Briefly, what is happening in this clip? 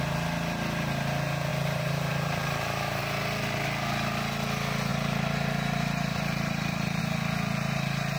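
Small engine of a walk-behind mini tiller running steadily under load as its tines churn through the soil.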